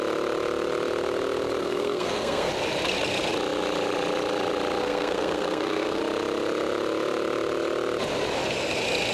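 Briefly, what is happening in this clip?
Small go-kart engine running hard, its pitch climbing steadily as the kart accelerates down a straight.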